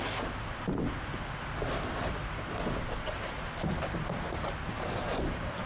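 Cardboard box and packaging being handled and unpacked: a rubbing scrape at the start, a knock about a second in, then scattered light clicks and rustles as the lid is opened and wrapped parts are lifted out.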